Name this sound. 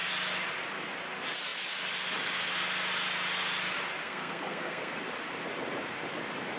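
foam cannon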